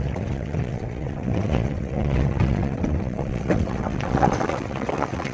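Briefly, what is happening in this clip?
Car driving over a rough dirt track, heard from inside the cabin: a steady low engine and road rumble with scattered knocks and rattles from the bumps.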